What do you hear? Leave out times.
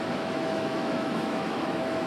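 Steady machine noise: an even hiss with a constant thin whine in it.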